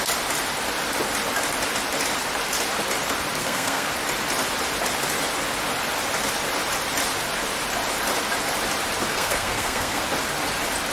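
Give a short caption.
Steady rain falling, an even hiss full of small drop patters.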